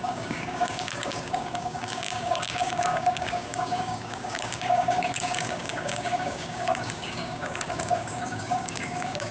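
A hamster gnawing and crunching a pretzel, a quick, irregular run of faint crisp clicks, over a steady faint hum.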